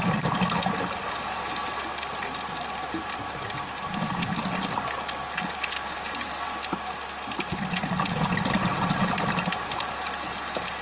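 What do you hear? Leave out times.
Underwater scuba breathing through a regulator.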